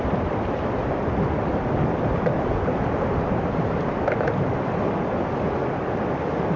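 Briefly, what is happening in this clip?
Steady rush of the Elbow River flowing over its stony bed, with a few faint clicks.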